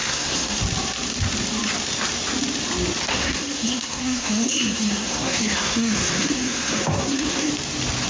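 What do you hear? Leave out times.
Chopped onion, tomato and bell pepper coated in ground spices sizzling in oil in a nonstick frying pan, stirred with scraping clicks of the spoon and spatula against the pan. The masala is frying fairly dry, before any water goes in.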